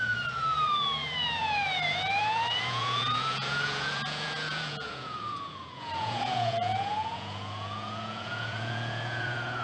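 Star 266 fire truck's siren wailing, its pitch rising and falling slowly about every four to five seconds, over the truck's diesel engine running; the sound grows fainter as the truck drives away.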